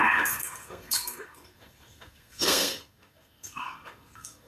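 Loud slurping and mouth noises of people eating glass noodles (japchae) with chopsticks, in several short noisy bursts.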